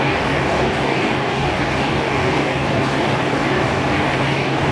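Fire apparatus engine running steadily, a constant low hum under a wide, even mechanical noise.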